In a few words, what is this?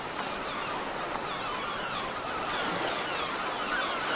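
ocean waves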